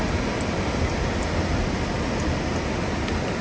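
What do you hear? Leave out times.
Steady low road and engine noise of a car driving slowly on a wet road, heard inside the cabin.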